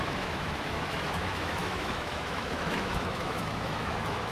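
Steady rushing of wind and water around a sailing boat under way at sea.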